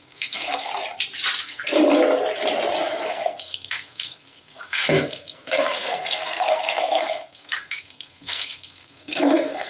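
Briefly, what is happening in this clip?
A stream of tap water pouring into a plastic mug and splashing onto the tiled floor, its level rising and falling as the mug is moved in and out of the stream.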